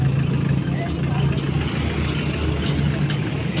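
Engine of a Hyundai Shehzore pickup truck running as the truck pulls away, a steady low drone.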